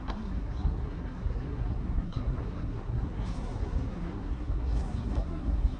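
Waterside ambience: a steady low rumble of wind and water, with brief bird calls and chirps scattered through.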